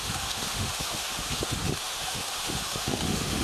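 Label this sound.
sewer overflow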